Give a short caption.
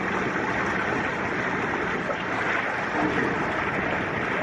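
Steady rush of wind and water on the open deck of a moving car ferry.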